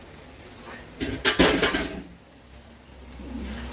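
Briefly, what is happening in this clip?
Kitchen clatter while chicken livers are scraped from a glass bowl into a pan with a wooden spatula.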